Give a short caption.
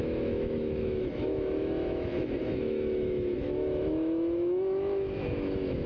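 Audi R8 engine through a Kreissieg aftermarket exhaust, pulling up through the gears.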